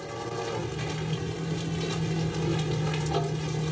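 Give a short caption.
Fishing boat's engine and deck machinery running with a steady drone and a noisy rush over it while the trawl net is hauled aboard.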